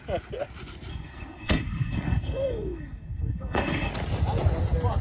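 A consumer firework artillery shell going off: a sharp bang as it launches from its mortar tube, then a second sharp bang about two seconds later as it bursts in the air.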